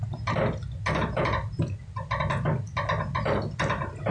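Silicone spatula stirring thick soup in a stainless steel pot: irregular soft scrapes, taps and sloshes, about three a second, over a low steady hum.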